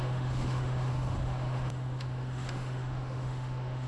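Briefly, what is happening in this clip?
A steady low hum, like a small motor running, over a background rush of water and wind, with a few faint clicks scattered through it.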